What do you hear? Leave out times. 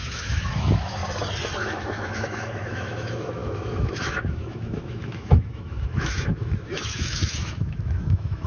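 Pressure-washer foam lance spraying snow foam onto a car, hissing in several bursts as the trigger is pulled and released.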